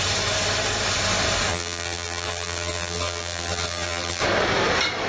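Oxy-acetylene cutting torch hissing steadily as its oxygen jet cuts through thick-walled steel pipe, swelling briefly near the end and then cutting off sharply as the cut finishes.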